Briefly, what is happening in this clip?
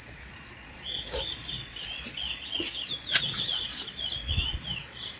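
A small bird twittering in a quick run of short chirps over a steady high insect drone.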